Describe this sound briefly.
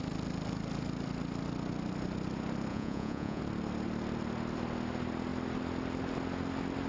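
Briggs & Stratton LO206 single-cylinder four-stroke kart engine running at racing speed, heard from on board the kart. Its pitch drops and climbs again several times as the kart slows for corners and accelerates back out.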